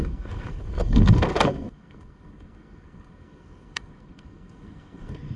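Knocks and rubbing handling noise against a plastic fishing kayak for about the first two seconds as a small bass is let go over the side, then quiet with a single sharp click around four seconds in.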